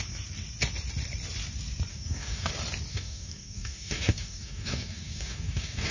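Dry leaf litter rustling and crackling as hands work a knife around the base of a bolete mushroom to cut it free, with a few sharper crackles over a steady high hiss.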